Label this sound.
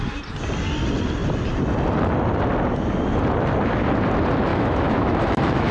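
wind noise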